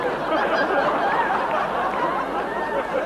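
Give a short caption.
Audience laughing.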